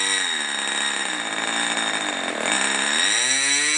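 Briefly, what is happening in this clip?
HP 20 two-stroke glow engine turning a 9x5 propeller, running at low speed with its revs wavering up and down and dipping several times.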